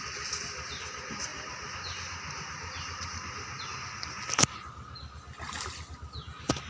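Rural outdoor ambience: a steady high hiss with short falling bird chirps about once a second. Two sharp clicks cut through it, the louder one about four and a half seconds in and another near the end.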